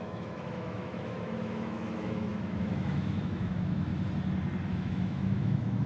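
A procession of 1990s Chevrolet Impala SS and Caprice sedans running at parade pace, their V8 engines a steady low hum that grows steadily louder as the line of cars approaches.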